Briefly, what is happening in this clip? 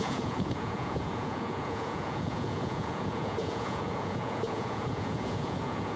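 Passenger train running along the track, heard from on board: a steady rumble with the clickety-clack of the wheels on the rails.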